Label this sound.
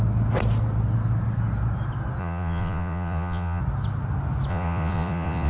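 golf club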